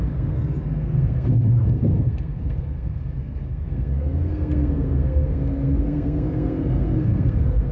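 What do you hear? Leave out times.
A car driving, with steady engine and road rumble and an engine note that rises and falls. A few sharp knocks break through.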